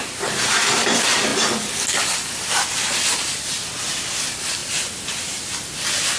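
Short rustling and scraping noises with a few light clicks, loudest around a second in, then quieter handling sounds.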